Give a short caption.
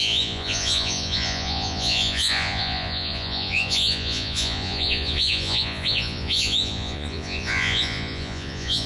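Birds chirping faintly, many short scattered calls.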